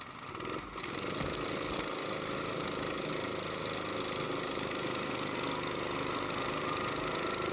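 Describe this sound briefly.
Onboard sound of a rental kart's Honda 270cc single-cylinder four-stroke engine under racing throttle. Its pitch rises on the straights and dips briefly several times as the driver lifts for corners.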